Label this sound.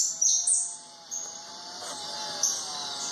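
finch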